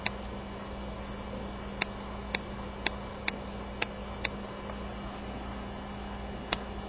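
Quartz chronograph's top pusher clicking as it is pressed repeatedly, about eleven sharp clicks in uneven groups over a steady low hum. Each press steps the tenth-of-a-second hand of the ETA G10 movement during recalibration, with the crown pulled out.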